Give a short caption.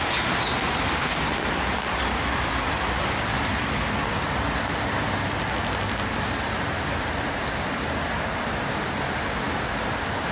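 Insects calling.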